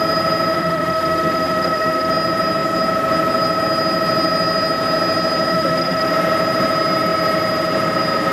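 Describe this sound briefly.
Helicopter in flight heard from inside the cabin: a steady engine and rotor drone with several constant whining tones over it.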